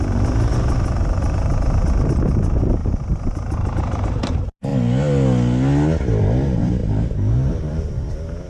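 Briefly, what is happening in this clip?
Dirt-bike engine running.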